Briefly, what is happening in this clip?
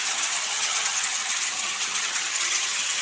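Seibu 9000 series model train running along plastic viaduct track.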